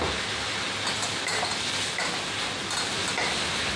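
Sliced zucchini stir-frying in a pan: a steady sizzle, with a cooking utensil clicking against the pan as it is stirred, roughly every three-quarters of a second.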